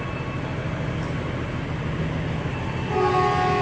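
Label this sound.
train horn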